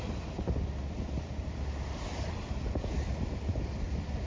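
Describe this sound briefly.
Wind buffeting the microphone: a steady low rumble with a hiss over it.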